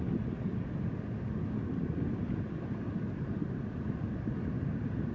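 Steady low rumble of the Liebherr P996 backhoe dredger's machinery running, with a few faint steady whining tones above it and wind buffeting the microphone.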